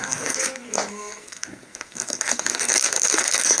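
Close rustling and crinkling, starting about two seconds in and growing louder. It follows a faint, muffled voice at the start and a brief near-silent gap.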